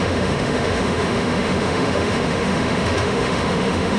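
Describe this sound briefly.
Rail vehicle travelling along the track: a loud, steady engine drone mixed with running noise, unchanging throughout.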